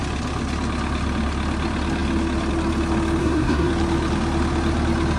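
Belarus tractor's diesel engine running steadily under load as it pulls a potato digger through the soil. A steady droning note comes in about two seconds in.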